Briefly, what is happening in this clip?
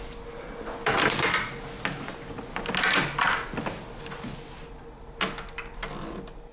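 Footsteps and door handling in a house.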